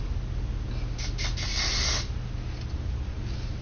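Kenra dry oil control hair spray being sprayed onto hair: a few short hisses about a second in, then a longer hiss of about half a second.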